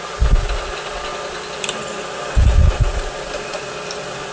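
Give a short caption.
Milling machine running with a steady hum, broken by several dull knocks and a couple of sharp clicks from hands working the quill and drill chuck.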